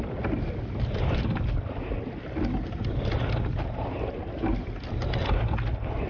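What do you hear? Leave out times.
Wind buffeting a GoPro mounted just above the water on a racing single scull, over water rushing and splashing along the hull as the boat is rowed, with scattered short splashes.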